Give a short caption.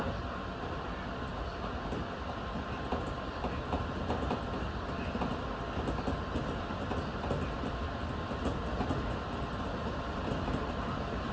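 Electric train running steadily along the track, heard from inside the driver's cab: a continuous rumble of wheels on rail with a faint steady whine and occasional light clicks over the rail joints.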